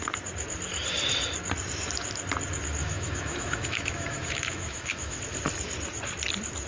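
Close-miked eating sounds: scattered soft clicks and smacks of chewing and of a hand mixing curry and rice, with a brief hissy swish about a second in. A faint steady high-pitched whine runs underneath.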